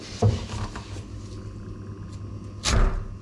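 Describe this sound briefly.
Egg-filled tortilla wrap frying in a pan, a steady sizzle with occasional spatula taps and scrapes.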